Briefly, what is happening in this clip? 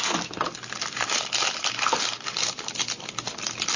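Clear plastic packaging bag crinkling and crackling continuously as hands work it open to get at a diecast toy car.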